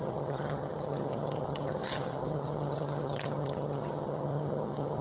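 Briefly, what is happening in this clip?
Soft, scattered mouth clicks of licking and chewing from a pet cat and a flat-coated retriever, over a steady low hiss.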